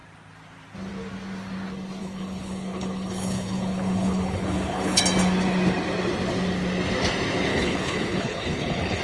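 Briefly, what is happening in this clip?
Yellow Kirnitzschtal tramway tram passing close by: a steady motor hum under the rumble of its wheels on the rails, with a few sharp clicks.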